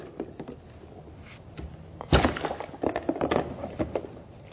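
Plastic lock gates of an Aquaplay toy canal set being handled: a few light clicks, one louder knock a little over two seconds in, then a quick run of plastic clicks and knocks.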